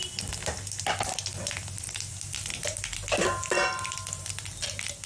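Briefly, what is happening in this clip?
Tempering spices (dried red chilli, urad dal, cumin and mustard seeds) sizzling in hot oil in a kadai, with many small crackles and pops.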